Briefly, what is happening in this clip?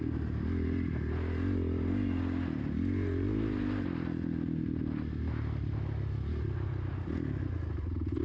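Dirt bike engine heard on board while being ridden along a dirt trail, its pitch climbing again and again under throttle and dropping back as it shifts or eases off. Knocks and rattles from the bike over the rough track run through it.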